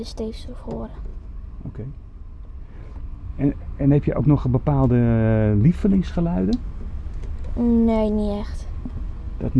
Celina is al eens in de molen geweest
Celina vertelt over de molen en geluiden bij haar school
Leiden, The Netherlands, 10 September 2011, ~15:00